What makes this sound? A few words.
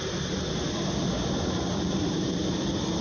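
insects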